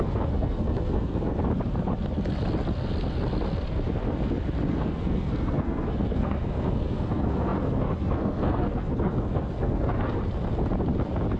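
Steady wind noise buffeting the microphone of a handlebar camera on a road bike moving at about 30 km/h: a loud, even, low rush.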